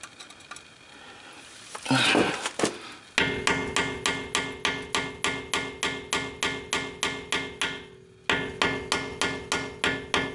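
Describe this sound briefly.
A hammer striking a flathead screwdriver driven into the crimped (staked) collar of a front axle nut, knocking the crimp out so the nut can be turned. Sharp metal-on-metal taps with a ringing tone: a few scattered blows.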